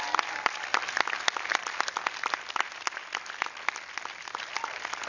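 Audience applauding, with dense clapping that is loudest at the start and eases off a little as it goes on.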